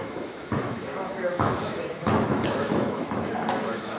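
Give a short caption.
A basketball bouncing on a gym floor during play: about five uneven thuds, echoing in a large hall, under indistinct voices of players and onlookers.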